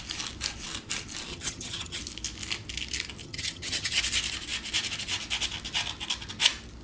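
Sandpaper rubbing back and forth on a rusty steel trailer hitch pin in rapid short strokes, scouring off the rust by hand. There is one sharper tick about six and a half seconds in.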